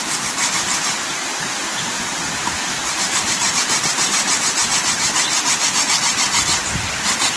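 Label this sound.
grater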